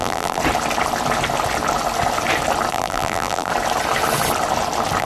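Mutton masala with water boiling in an open pressure cooker: a steady bubbling with many small irregular pops.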